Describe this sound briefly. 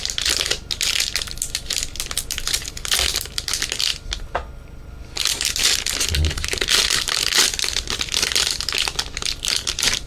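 Plastic wrappers of 2022 Bowman baseball card value packs being torn open and crinkled by hand, in repeated bursts with short pauses between packs.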